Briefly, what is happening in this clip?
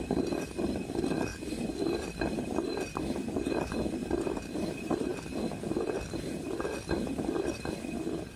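Basalt stone hand mill (quern) being turned by its wooden handle: the upper millstone grinds against the lower one with a continuous gritty rasp and many small clicks as grain is milled into meal.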